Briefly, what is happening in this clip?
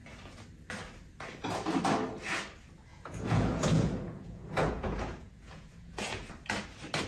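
Kitchen handling sounds: a run of knocks, clatters and scrapes.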